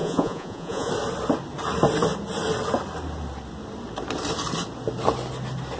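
Several short, soft rustles of white card stock sliding and flexing as it is handled and bent over a ruler's edge.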